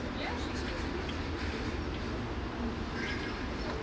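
Steady low rumble of an aerial tramway cabin riding along its cables, heard inside the cabin, with passengers' voices faint in the background.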